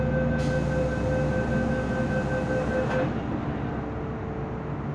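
An MTR M-Train's door-closing warning: a pulsing beep tone with a hiss over it, which stops about three seconds in as the doors shut. After that only the train's low, steady hum remains.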